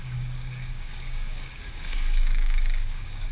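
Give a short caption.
Sailboat under way.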